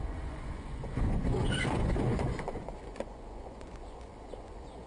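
Dash-cam recording from a moving car: steady low road and engine rumble. A louder, harsh rush of noise comes about a second in and dies away over the next second and a half. A few sharp clicks follow.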